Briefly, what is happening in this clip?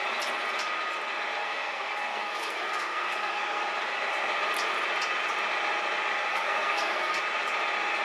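Metal shaper running steadily, its ram stroking the cutting tool across a metal roller.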